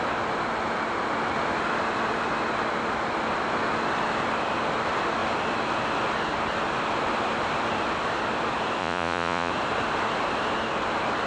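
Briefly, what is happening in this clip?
Airflow rushing over the on-board camera microphone of a Skyhunter FPV plane in flight, with a steady hum from its electric motor and propeller.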